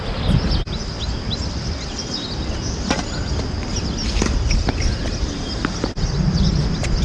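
Tennis ball being hit back and forth in a rally on a hard court: a string of sharp pops from racket strings and ball bounces, a second or so apart, the loudest about two and a half seconds in and again near the end.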